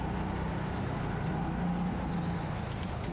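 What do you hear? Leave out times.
Go-kart motor running at speed, heard from on board the kart, a steady drone whose pitch drifts up and down through the corners.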